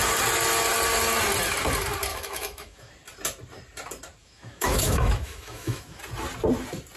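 Chainsaw engine running steadily, then shut off, dying away about two and a half seconds in. After a short quiet spell comes a loud thump about four and a half seconds in, followed by several lighter knocks.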